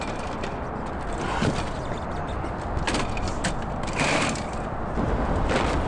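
Knocks and rattles of a folding aluminium table being opened and set up, a handful of sharp taps with a short clatter around the middle. Under them runs a steady low rumble of street traffic.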